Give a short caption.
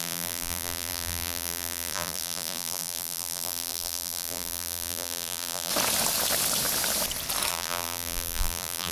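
Breaded corn dogs deep-frying in hot oil.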